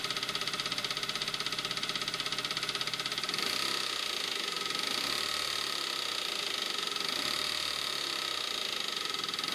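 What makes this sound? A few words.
car engine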